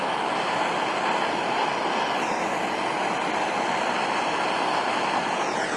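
Handheld gas torch flame hissing steadily while heating an aluminum outboard skeg to melt in aluminum filler rod. Near the end it stops abruptly after a click.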